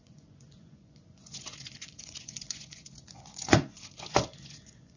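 Plastic shrink wrap on decks of trading cards crinkling and rustling as the decks are handled, with two sharp clicks near the end.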